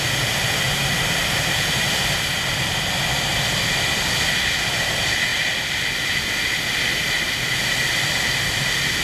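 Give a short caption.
Rushing freefall wind over the camera's microphone, loud and steady.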